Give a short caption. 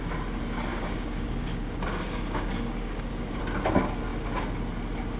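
JCB JS225 tracked excavator working, its diesel engine running steadily under load, with irregular metallic clanks and scrapes from the bucket and steel tracks as it digs and moves over the earth.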